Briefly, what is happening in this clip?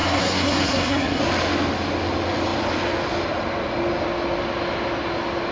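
De Havilland Canada Dash 8-400 (Q400) turboprop airliner flying past low on landing approach: a loud, steady propeller drone with low humming tones.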